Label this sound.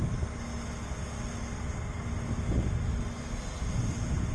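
wind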